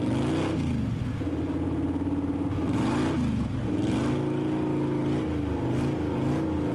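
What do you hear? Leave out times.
Lifted Chevy S-10 pickup on tractor tires churning through a mud hole.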